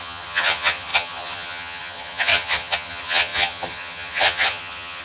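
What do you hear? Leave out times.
Nerf blaster's plastic mechanism being worked: about two dozen sharp clicks and snaps in quick clusters of two or three.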